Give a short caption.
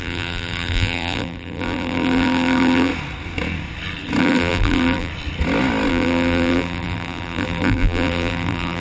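Motocross bike engine revving hard and dropping off again and again as the rider accelerates, shifts and backs off around the track, heard from a helmet-mounted camera with wind rumbling on the microphone and knocks from the bike over bumps.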